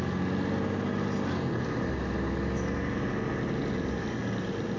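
MAN NL223 city bus's diesel engine and Voith DIWA automatic gearbox running under way, heard from inside the passenger cabin. The engine note shifts in pitch about two seconds in.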